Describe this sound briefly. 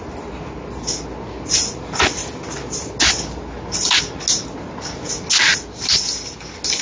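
Plastic wrapping around raw Cornish hens crinkling and crackling as it is handled and pulled open, in short irregular rustles.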